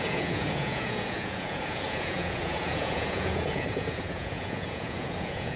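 Diesel express train passing close at speed: its wheels rumble and clatter over the rails along with its engines. The noise is loudest as the middle cars go by and fades as the last car passes near the end.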